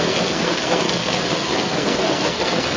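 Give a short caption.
Heavy rain falling on a car's windshield and roof, heard from inside the moving car as a steady wash of noise with scattered drop ticks, over the car's road noise.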